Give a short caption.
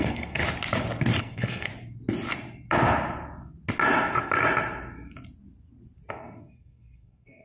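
Broken slate pencil pieces clattering and scraping against each other in a plastic tub as a hand stirs through them, in bursts of rattling clicks with short pauses between.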